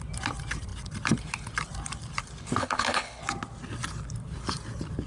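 Thick glue slime being stirred with a fork in a plastic container as the Tide activator is worked in: irregular sticky squelches and sharp clicks of the fork against the plastic, with a quick cluster of them about two and a half seconds in.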